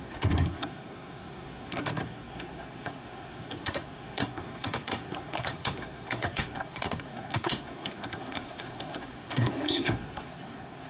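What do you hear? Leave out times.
Brother CE-50 Correctronic daisy wheel electric typewriter printing keystroke by keystroke.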